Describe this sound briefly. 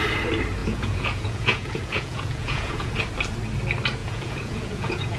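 Close-miked chewing: irregular wet clicks and lip smacks of a man eating fast food, over a low steady hum.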